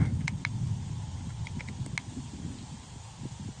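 Footsteps through dry grass with a low rumble of wind or handling on the phone microphone, fading as the walking slows, and a few sharp clicks about half a second and two seconds in.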